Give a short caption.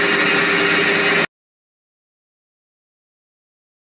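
Small TL250V bench lathe running, its four-jaw chuck spinning while it takes a squaring pass on an aluminium block: a steady motor and gear whine with several held tones.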